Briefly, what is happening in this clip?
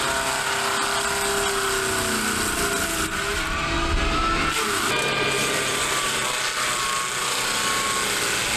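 Skid steer engine and brush mulcher running under load: a loud, continuous machine noise whose whine rises and falls as the cutting rotor works through brush.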